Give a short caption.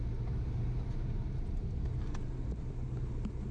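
Four-wheel-drive vehicle's engine running at steady revs, heard from inside the cab while driving a rough dirt track, with a few sharp knocks and rattles.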